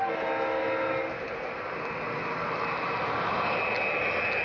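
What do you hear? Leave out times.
O gauge model diesel locomotive's onboard sound system sounding its horn: the tail of one blast.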